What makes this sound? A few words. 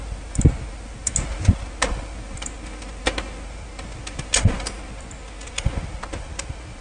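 computer mouse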